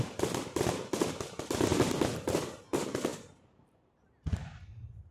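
Aerial fireworks exploding in a rapid, dense volley of bangs and crackles that dies away about three seconds in. About a second later comes one more boom with a low rumble.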